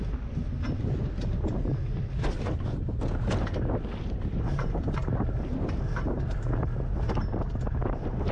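Wind buffeting the microphone of a camera riding on a fixed-gear bicycle, a steady low rumble, with scattered sharp clicks and ticks throughout.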